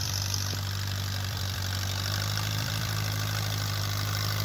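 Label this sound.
tractor engine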